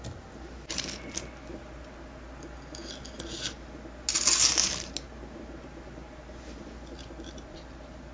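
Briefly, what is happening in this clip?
Hands handling a baked chocolate cookie.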